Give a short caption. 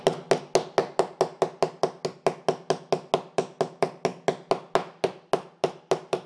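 Steel wire brush beaten bristles-first against foil-faced KILMAT butyl sound-deadening mat on a van floor.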